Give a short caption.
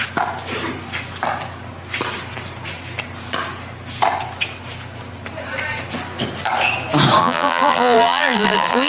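Pickleball rally.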